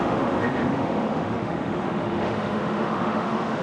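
Steady road traffic noise, an even hum with no single vehicle standing out.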